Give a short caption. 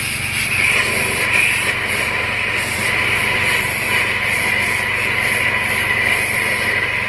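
Pressure washer jet hissing steadily against a rusty cast-iron Mopar 383 big-block engine block, flushing out rust and corrosion loosened by electrolysis, over a steady motor hum.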